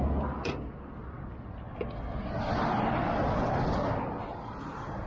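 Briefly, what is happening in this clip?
Riding noise of a bicycle on a rough gravel path.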